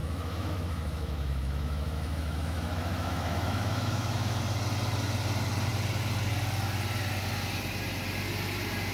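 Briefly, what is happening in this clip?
Diesel engine of a small bus labouring in low gear on a rough dirt road.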